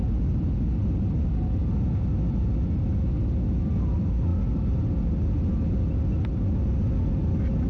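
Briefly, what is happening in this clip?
Steady rumble of an airliner's cabin noise, heard from inside at a window seat, as the jet comes in on final approach and reaches the runway, with a faint steady tone riding above it.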